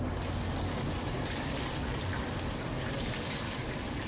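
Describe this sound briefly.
Flour-coated chicken pieces frying in hot oil in a wok, a steady sizzle as the pieces turn golden, stirred with a spatula that knocks sharply against the pan a couple of times.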